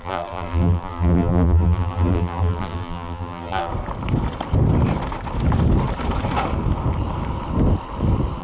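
Wind buffeting the microphone in irregular low gusts, with knocks and rattles from a mountain bike riding over a rough dirt trail.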